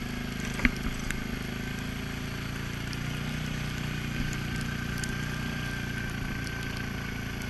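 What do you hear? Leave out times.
Suzuki King Quad 750's single-cylinder engine running steadily at low speed as the tracked ATV crawls over snow.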